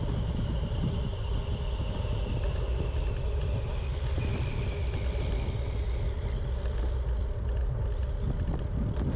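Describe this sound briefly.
Steady wind buffeting and road rumble on a camera carried by a road cyclist.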